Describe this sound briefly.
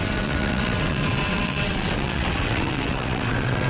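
An engine running continuously.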